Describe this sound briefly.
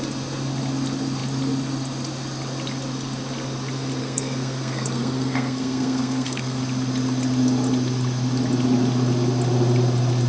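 DIY steamer running while steam-cleaning a beehive brood box: steam and water gurgling and trickling.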